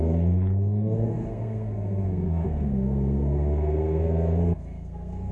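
Volkswagen hatchback's engine, heard from inside the cabin, accelerating through the gears: its note rises, drops at each shift and climbs again. About four and a half seconds in, the throttle is lifted and the engine suddenly goes quieter.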